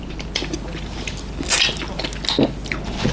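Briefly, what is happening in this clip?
Close-up eating sounds of two people eating eba and okra soup by hand: chewing and wet mouth noises, broken by scattered sharp smacks.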